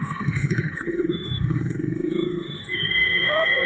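A man's voice talking indistinctly, joined about three seconds in by a steady high-pitched tone that holds to the end.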